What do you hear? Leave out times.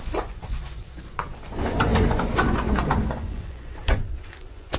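Domestic cat purring close to the microphone while being stroked, a steady fine rumble that swells and fades, mixed with fur rubbing and handling noise.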